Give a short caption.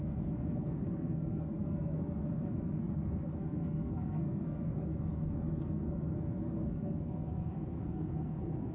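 Steady cabin drone of a Boeing 767-300ER in flight: engine and airflow noise from its General Electric CF6 turbofans, an even low hum with a couple of held tones running through it.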